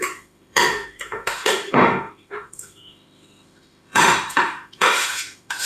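Metal spoon scraping and clinking against a ceramic plate during a meal: a string of short clinks and scrapes, loudest about two seconds in and again just after four seconds.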